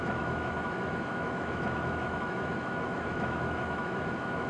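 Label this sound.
fire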